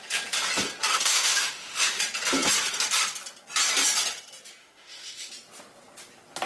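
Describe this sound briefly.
Stacked plates and dishes clattering against each other as a plate is pulled from a kitchen cupboard.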